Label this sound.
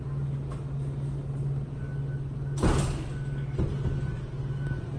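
machine hum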